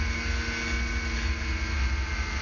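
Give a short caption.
Arctic Cat 440 snowmobile's two-stroke twin engine running at a steady cruise.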